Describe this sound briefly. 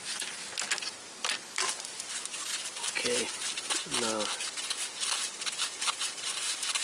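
Socket ratchet wrench clicking as it runs a nut off a Toyota Corolla's front ball-joint stud.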